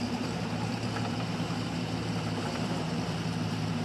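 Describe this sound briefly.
1998 IHI 28J mini excavator's diesel engine running steadily as the machine is driven on its tracks and turned.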